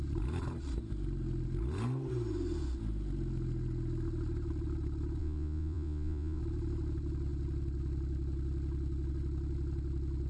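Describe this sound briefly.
BMW 335i's twin-turbo N54 inline-six idling through Remus Race axle-back mufflers and catless 3-inch downpipes, blipped in quick free revs.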